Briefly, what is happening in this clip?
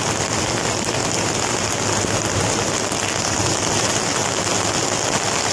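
Sea waves breaking and washing over a rocky shore.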